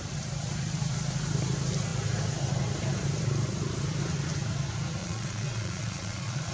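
Low, steady motor engine rumble that grows a little louder about a second in and eases off after about four seconds.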